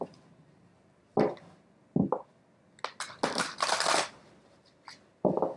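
A deck of astrology cards being handled and shuffled in the hands: a few separate taps and slaps of cards, then a denser run of shuffling about two and a half to four seconds in, with more taps near the end.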